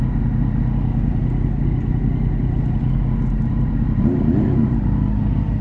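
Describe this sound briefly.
Car driving, a steady low rumble of engine and road noise.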